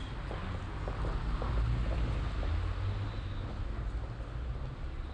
cologne, mittelstrasse, mittags
soundmap: köln/ nrw
mittelstrasse, mittags, schritte, verkehr, am ende die glocken der apostelnkirche
project: social ambiences/ listen to the people - in & outdoor nearfield recordings